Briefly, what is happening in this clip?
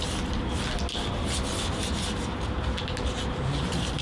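A paper sign being rubbed and pressed flat against a wall: rustling and rubbing with a few light clicks.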